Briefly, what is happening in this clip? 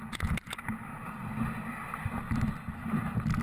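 Dog sled moving over a packed snow trail: a continuous scraping hiss of the runners over a low, jolting rumble from the sled and its camera mount.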